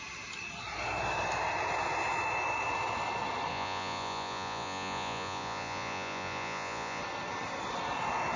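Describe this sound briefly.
Heat gun running over freshly poured epoxy resin, a steady rush of blown air with a whine from its fan.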